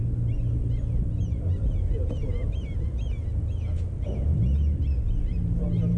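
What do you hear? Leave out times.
Small birds chirping rapidly and repeatedly over a loud, steady low rumble.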